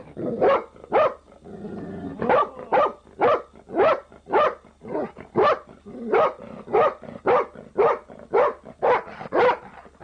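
A long-haired reddish-golden dog barking over and over in short, sharp barks, about two a second, with a brief pause about two seconds in.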